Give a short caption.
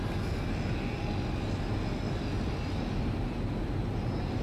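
Steady background drone of brewery machinery, even in level throughout.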